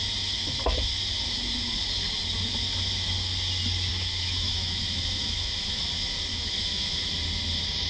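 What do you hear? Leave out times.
Steady high-pitched drone of insects calling in the background.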